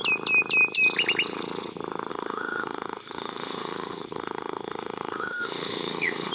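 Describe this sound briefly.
Domestic tabby cat purring steadily.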